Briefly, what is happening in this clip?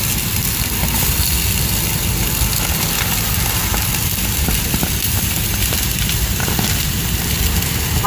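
A tomahawk steak sizzling on grill grates, a steady crackle with small pops as fat drips and spits, over a low rumble.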